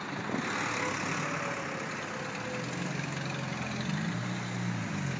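Cars driving slowly past close by in street traffic: a rush of tyre and road noise early on, then a low, steady engine hum from about halfway through.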